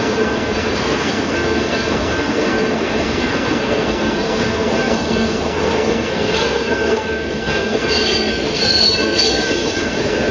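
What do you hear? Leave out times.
Freight train of tank cars and covered hoppers rolling past at speed: a loud, steady rumble of steel wheels on rail with scattered sharp clicks over the rail joints and a thin, steady high ringing tone on top.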